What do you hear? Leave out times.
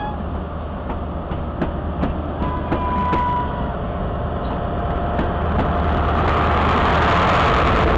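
First Great Western train's coaches rolling past alongside the platform, wheels clicking irregularly over the rail joints under a steady rumble.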